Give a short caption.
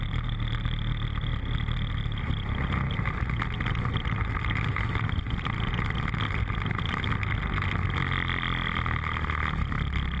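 Off-road vehicle's engine running steadily while riding along a snowy trail, picked up by a camera mounted on the vehicle.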